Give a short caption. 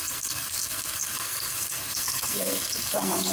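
Chopped garlic sizzling and crackling in hot vegetable and mustard oil in a pot, a steady hiss full of small pops.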